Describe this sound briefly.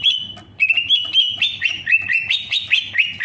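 Male greater green leafbird singing.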